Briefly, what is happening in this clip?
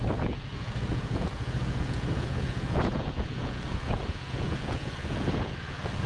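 2017 Kawasaki Z650's parallel-twin engine through its stock exhaust, running steadily at low revs as the bike rolls through traffic, with no big revving.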